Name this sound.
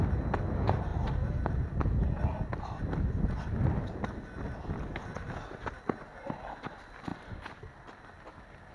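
footsteps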